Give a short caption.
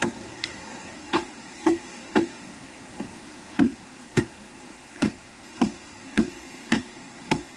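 Machete chopping into wood.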